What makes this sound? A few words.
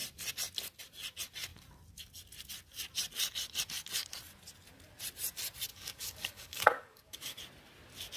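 fish scaling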